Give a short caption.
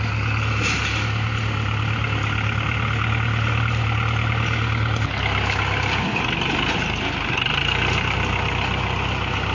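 Iseki 6010 tractor's diesel engine running steadily under load while working the field.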